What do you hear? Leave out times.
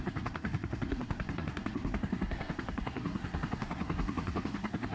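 Rotor blades beating in a loud, rapid, steady chop, a helicopter-like rotor sound.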